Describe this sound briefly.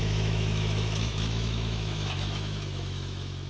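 Heavy diesel engine running under changing load, its pitch stepping up and down several times.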